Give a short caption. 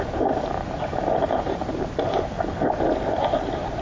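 Muffled, irregular knocks and taps picked up through an action camera's waterproof housing held underwater.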